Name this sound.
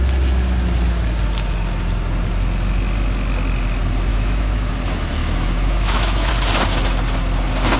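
wheel loader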